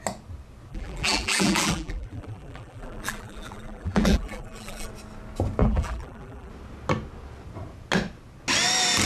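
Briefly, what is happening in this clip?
Power drill driving screws through a steel hinge and caster mounting plates into wood, in five short whining runs. Clicks and knocks of handling the parts come between the runs.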